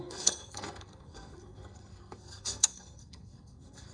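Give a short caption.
The aluminium leg joints of a KingCamp bamboo folding camping table being worked to change its height: a run of metal clicks and rattles as the leg locks are moved.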